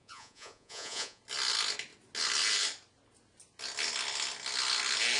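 African grey parrot making raspy, hissing noises: a few short ones, then one long hiss of about two seconds near the end.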